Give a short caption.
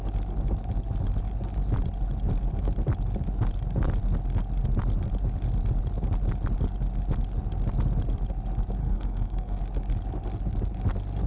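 ATV engine running steadily as the ATV drives through deep water on a flooded trail: a low rumble with a steady high whine over it, and frequent short splashes and knocks.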